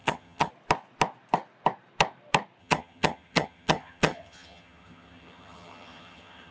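Meat cleaver chopping roast pork on a thick round wooden chopping block, with about fourteen sharp, even chops at about three a second that stop about three and a half seconds in.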